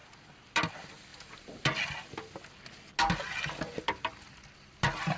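Chicken wings stirred in a sizzling honey-chilli sauce, a ladle scraping and knocking against the pan in five strokes about a second or two apart, with frying crackle between them.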